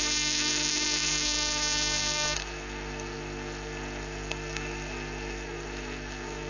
Kaliningrad, Russia, elctromagnetic traffic
scanning the street with electromagnetic antenna